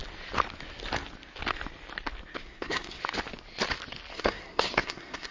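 Footsteps of a person walking at a steady pace on a dirt path strewn with dry leaves, about two steps a second.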